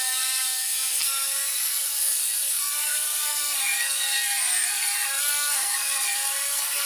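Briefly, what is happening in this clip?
Electric angle grinder with an abrasive wheel running against rusty steel, stripping off the rust: a steady whirring whine that wavers in pitch as the wheel is pressed to the metal.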